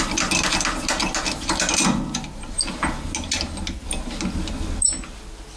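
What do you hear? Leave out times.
Rapid mechanical clicking and rattling at a metal lathe as a die nut in a tailstock die holder is brought onto the workpiece to cut a thread.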